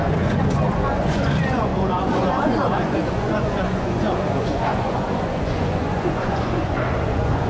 Walking in the traditional market, Traffic Sound
Zoom H4n +Rode NT4